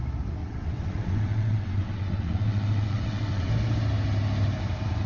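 Car engine idling, a steady low drone that grows stronger about a second in and holds.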